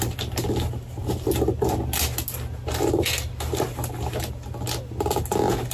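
Wrapping paper rustling and crinkling as it is folded around a gift by hand, with scattered small taps and crackles and a sharper one about a third of the way in.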